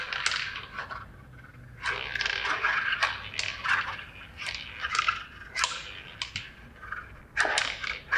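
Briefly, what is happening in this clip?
Klask game in play: the magnetic strikers scraping and sliding across the board, the ball rolling and clacking off them and the walls, with many sharp clicks, in quick clusters separated by short pauses.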